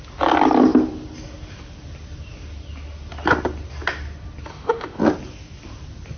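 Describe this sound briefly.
Scattered short clicks and smacks of a baby monkey sucking at a milk bottle.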